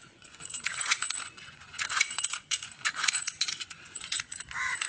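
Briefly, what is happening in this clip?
Key being turned in a stainless-steel door safety lock, with repeated sharp metal clicks and clinks as the lock's bolt is worked.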